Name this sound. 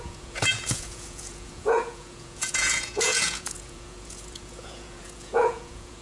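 dog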